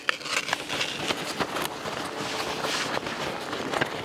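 Nylon fabric of a ski-touring backpack rustling as it is handled, with scattered sharp clicks from its straps and fittings.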